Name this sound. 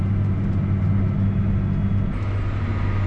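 tractor engine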